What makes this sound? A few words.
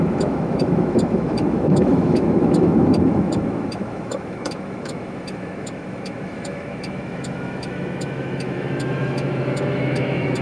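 car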